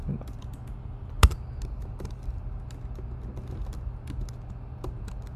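Computer keyboard keys clicking irregularly as someone types, with one much louder key strike about one and a half seconds in, over a steady low hum.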